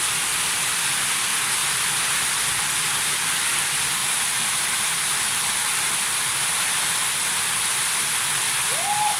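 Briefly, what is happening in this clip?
Heavy rain falling steadily onto wet ground and puddles.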